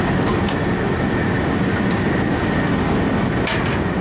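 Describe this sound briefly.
Steady running noise of an electric express train heard from inside the driving cab at speed: rumble of wheels on rail with wind noise, a faint steady high whine, and a few light clicks.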